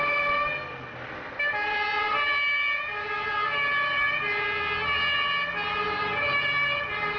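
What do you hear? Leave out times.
Fire-brigade ambulance pulling out of the station.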